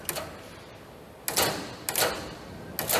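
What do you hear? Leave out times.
Heating-system valve knocking and hammering with water flowing through it the wrong way, against the arrow on its body.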